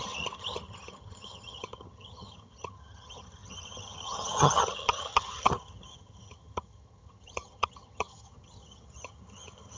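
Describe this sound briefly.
Arrma Big Rock v3 RC monster truck's electric motor whining up and down in about five bursts of full throttle, with tyres scrabbling on dirt and several sharp knocks from hard landings after jumps.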